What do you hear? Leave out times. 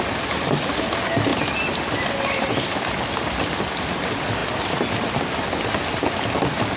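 Steady rain falling on surfaces, with many small sharp drop impacts.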